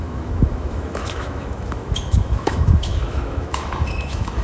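Tennis ball being hit by rackets and bouncing on a hard court during a doubles rally: a few sharp pops about a second apart, over a low rumble.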